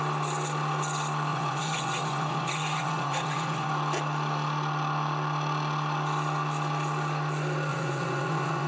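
Metal lathe running and turning a brass rod with a tool bit: a steady low hum with a hiss from the cut and a few faint ticks.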